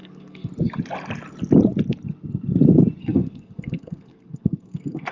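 Shallow bay water sloshing and splashing in irregular bursts around a wading angler fighting a hooked speckled trout.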